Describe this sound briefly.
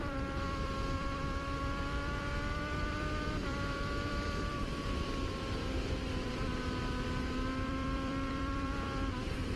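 Triumph Daytona 675's three-cylinder engine held at high revs at speed, its pitch drifting gently up and down with a few brief dips and steps as the throttle changes, over constant wind rush.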